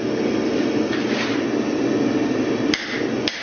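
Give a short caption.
Blacksmith's hand hammer striking a chisel into a glowing steel bar on the anvil.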